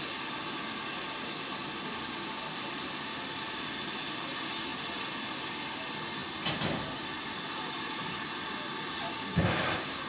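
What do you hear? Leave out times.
BR Standard 9F 2-10-0 steam locomotive standing with a steady hiss of steam.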